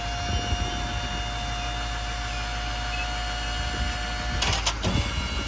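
Chevrolet Silverado 3500's 6.6-litre Duramax diesel idling with a steady low rumble and a thin steady whine that stops about four and a half seconds in, followed by two sharp clicks.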